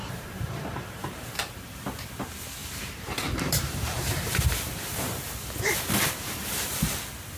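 Scattered soft thumps and knocks of a toddler clambering on a floor cushion, the loudest about halfway through and again about five and a half seconds in.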